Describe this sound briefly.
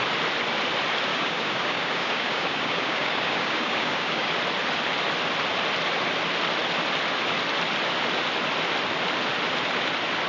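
Fast, clear mountain stream rushing steadily over rocks and through a riffle, a loud even water noise.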